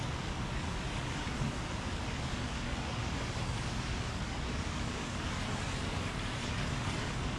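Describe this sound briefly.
Steady city street traffic noise: cars and taxis passing, with tyres hissing on rain-wet roads.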